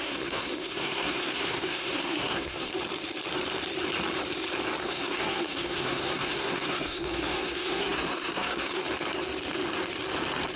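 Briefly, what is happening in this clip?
Stick-welding arc of a 1/8-inch E6010 electrode laying a vertical-up root pass: a steady crackling sizzle with frequent sharp pops.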